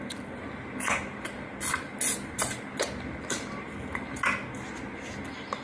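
A baby biting and munching on a raw amla (Indian gooseberry), heard as a run of about eight sharp clicks and crunches. They start about half a second in, and the loudest comes about four seconds in.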